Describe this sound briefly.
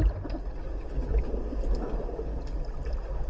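Underwater camera audio of water rushing and bubbling around a speargun-mounted camera as a spearfisher swims up with a freshly speared sea bass: a steady low rumble.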